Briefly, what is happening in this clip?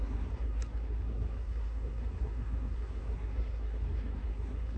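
Tofaş Doğan SLX's four-cylinder engine idling steadily, heard from inside the cabin as an even low drone through its aftermarket Varex exhaust. A few faint short ticks sound over it.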